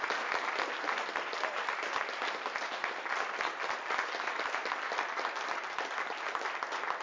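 Audience applauding: a dense, steady mass of many hands clapping, easing off a little near the end.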